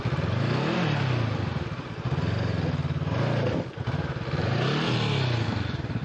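Honda CB500X's parallel-twin engine being ridden hard, its pitch rising and falling three times as the throttle is opened and eased off.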